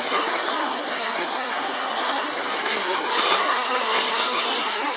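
Jet engines of a Boeing 757-300 on short final and landing, a steady roar with a faint whine coming in about halfway.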